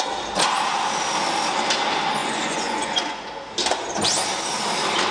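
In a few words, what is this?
cutting machine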